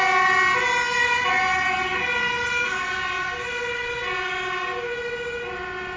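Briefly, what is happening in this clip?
Two-tone sirens of Dutch fire engines on an emergency run, alternating between two pitches. The first siren fades as it moves away.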